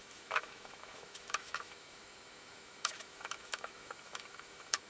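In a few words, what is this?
handling clicks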